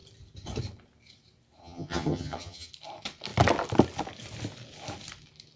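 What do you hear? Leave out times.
Hands crushing and crumbling reformed gym chalk into loose powder: irregular soft crunches and crackles with powder pattering down.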